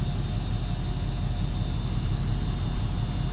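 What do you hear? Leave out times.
Dump truck's engine running steadily at idle, a constant drone with a faint high whine.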